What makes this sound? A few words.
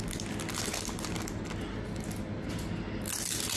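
card pack wrapper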